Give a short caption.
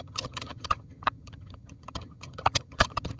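Scattered light clicks, taps and scrapes as a Cudy AX5400 PCIe Wi-Fi card's metal bracket and cable are handled and slid into the computer case's expansion slot.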